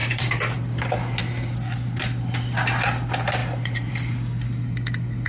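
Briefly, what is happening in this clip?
Plastic wiring-harness connectors and a USB cable being handled and plugged in on a workbench.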